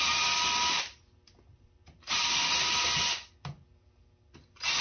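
Cordless impact wrench hammering in three bursts of about a second each, loosening the bolts on a two-stroke ATV engine's crankcase.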